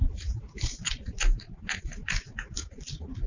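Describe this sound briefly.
Scissors snipping paper in short, irregular cuts, with paper rustling as it is handled.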